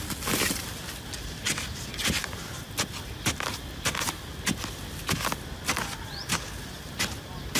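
A hand digging tool repeatedly striking and prying into hard, dry earth to open a burrow: sharp, uneven knocks and scrapes, about two a second.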